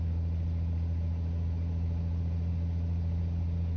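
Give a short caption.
Alexander Dennis Enviro400 double-decker bus engine running under way, heard from inside the passenger saloon as a loud, steady low drone at unchanging pitch. The drone comes from a blown exhaust.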